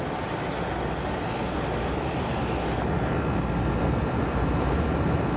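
Hose-end coil-cleaner sprayer jetting a water-and-cleaner mix onto the fins of an air-conditioner condenser coil: a steady, loud hiss that loses its highest part about halfway through.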